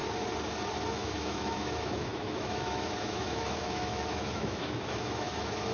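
Large-format flex banner printer running: the ink carriage shuttling back and forth across the banner over a steady whir of motors and cooling fans, with a brief dip in the sound about every two and a half seconds.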